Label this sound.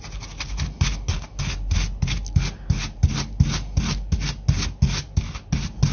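brush scrubbing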